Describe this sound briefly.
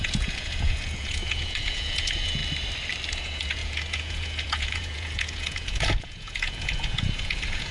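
Underwater ambience heard through the diver's camera.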